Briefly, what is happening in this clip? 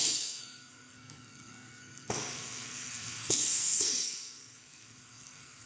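Pneumatic cylinders of a semi-automatic labelling machine firing.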